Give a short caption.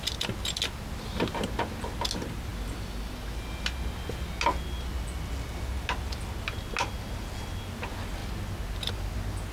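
Metal clicking and rattling from an Emerson hydraulic bottle jack being handled: its release valve is turned shut and its saddle is raised by hand up to the car's jacking point.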